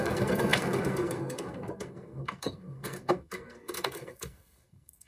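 Domestic sewing machine stitching a quilting line through layered quilted fabric. It runs steadily, then slows and stops about one and a half seconds in, followed by scattered light clicks.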